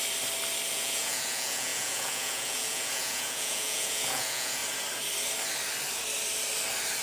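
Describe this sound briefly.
Shark vacuum running steadily with its crevice tool sucking up sequins and confetti from a carpet. The pieces crunch and crackle as they rattle up the tool, over the motor's steady tone.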